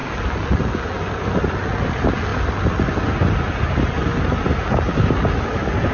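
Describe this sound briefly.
Wind rushing over the microphone with road and traffic noise while riding an electric unicycle along a city street.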